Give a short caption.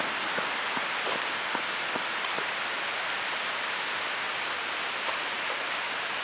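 Steady rushing of water from a nearby stream or cascade, an even hiss with no change.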